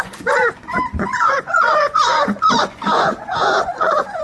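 Labrador retriever puppies whining: a quick string of short, high, wavering squeaks, about two or three a second.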